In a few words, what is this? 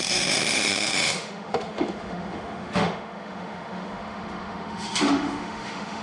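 welder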